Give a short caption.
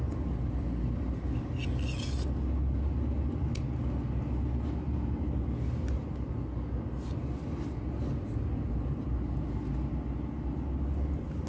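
Handling noise.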